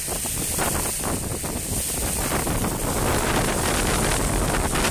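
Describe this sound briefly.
Wind buffeting a phone's microphone over the rush and splash of water along the hull of a speedboat under way.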